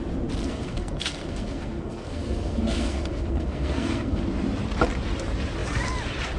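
Wind buffeting the microphone in a steady low rumble, with a few scattered crunches and rustles of dry leaf litter and twigs underfoot as someone steps through the woodland floor and into a stick den.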